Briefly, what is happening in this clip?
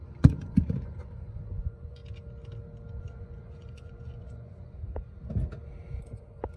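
Running rooftop HVAC unit humming steadily, its compressors on while refrigerant pressures stabilise. Over the hum come small metallic clicks and taps as a brass service-port cap is fitted over a Schrader valve on the copper refrigerant line and tightened with pliers.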